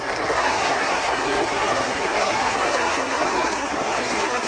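A pack of NASCAR stock cars with V8 engines passing at racing speed on the first lap. Loud, dense engine noise that swells at the start and eases off near the end as the field goes by.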